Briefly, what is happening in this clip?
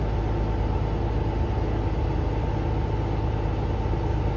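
Mercedes-Benz Citaro C2 LE city bus under way, its engine, drivetrain and road noise heard from inside the passenger cabin as a steady low rumble with a constant hum.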